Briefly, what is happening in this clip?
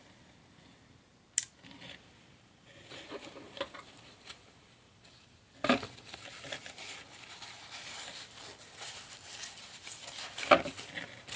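Clear plastic wrapping crinkling, rustling and tearing as a small item is unwrapped by hand.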